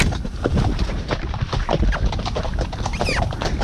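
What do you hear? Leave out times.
Shire horse snorting and blowing contentedly after a canter, over the steady rustle and thud of walking through undergrowth.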